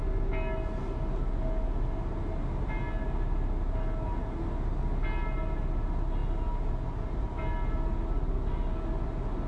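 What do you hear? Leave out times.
Distant church bells ringing the noon peal.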